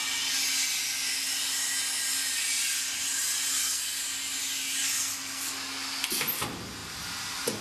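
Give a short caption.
Grinding head of a motorised grinding machine running with a steady hum, its abrasive rubbing as it works back and forth across the workpiece.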